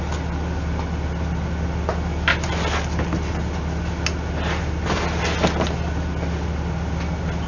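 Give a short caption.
Large cardboard shipping box being opened and handled.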